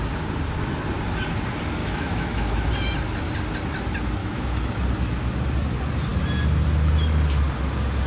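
Scattered short bird chirps over a steady low rumble, the rumble swelling a little around six to seven seconds in.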